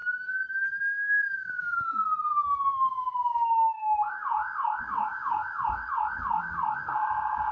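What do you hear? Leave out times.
Recorded police siren played from a Bluetooth speaker.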